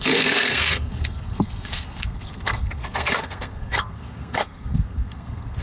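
A cordless drill-driver runs briefly, backing out a bolt on a push mower's engine cover. Scattered clinks and knocks follow as the cover is worked loose and lifted off by hand.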